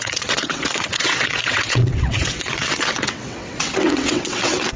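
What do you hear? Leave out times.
Plastic bottles, pouches and packets of toiletries being handled and set down. There are many quick clicks and taps and stretches of crinkling plastic wrapping.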